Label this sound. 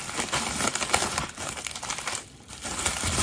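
padded envelope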